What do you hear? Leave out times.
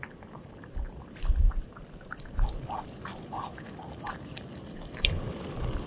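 A thick oat risotto simmering in a Trangia pot on a gas burner, with small wet pops and clicks over low thumps.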